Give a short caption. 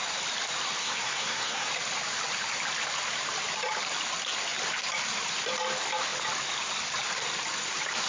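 Shallow rocky stream running and trickling over stones.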